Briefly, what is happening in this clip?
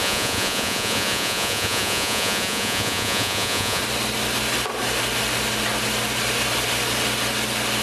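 Table saw running steadily with its motor humming while boards are fed through the blade, cutting drawer lock joints in drawer parts.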